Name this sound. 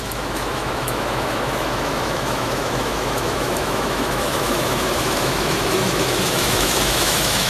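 car wash spray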